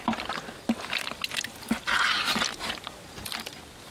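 Wet squelching and scattered clicks of mud-covered fish being handled and shifting against each other in a plastic bucket, with a longer wet rustle about two seconds in.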